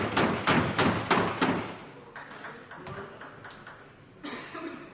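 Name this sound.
clapping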